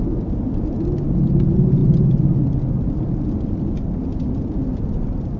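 A low, steady rumble that swells for about two seconds from about a second in, with faint scattered ticks above it.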